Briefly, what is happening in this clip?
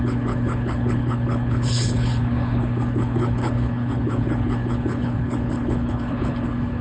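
Felt-tip marker scratching quick, short hatching strokes on a sheet of paper, over a steady low hum.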